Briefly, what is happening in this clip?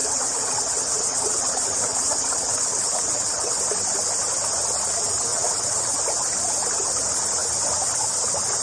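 A steady, high-pitched chorus of insects over the even rush of running stream water, unbroken throughout.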